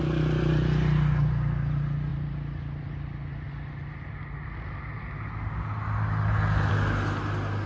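Motor vehicle engine noise, a steady low hum that swells twice: about a second in and again near the end, as vehicles pass.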